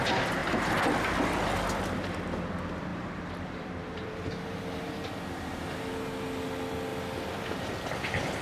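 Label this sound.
excavator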